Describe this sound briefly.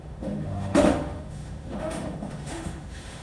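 A folding chair pulled across a wooden floor and sat on.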